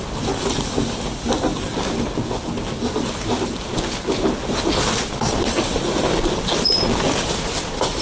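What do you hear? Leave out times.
Scattered light taps, scratches and rustling of fiberglass cloth being pressed and smoothed by hand along the inside of a plywood trimaran float.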